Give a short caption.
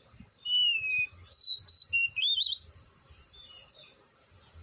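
Oriental magpie-robin singing.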